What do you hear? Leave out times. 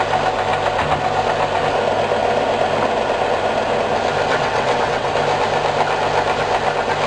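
Bench-top combination belt and disc sander running steadily, with small pine pieces pressed onto the moving sanding belt.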